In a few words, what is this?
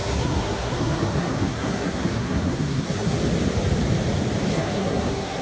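ocean waves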